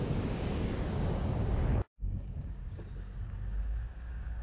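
Wind buffeting the microphone of a moving car: a loud rushing noise with a deep rumble. About two seconds in it cuts off abruptly. After a brief silence, a quieter, steady rumble of the car driving follows.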